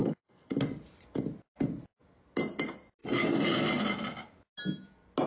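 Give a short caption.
Glass clinking and knocking as a glass apothecary jar and its lid are handled and small faux pumpkins are dropped into the jar, with two longer bursts of rustling.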